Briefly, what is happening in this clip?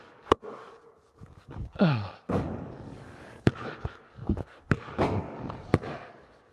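Basketballs bouncing on a concrete floor and banging off the backboard and rim, a run of sharp, irregular smacks that echo around a large, empty metal-sided barn.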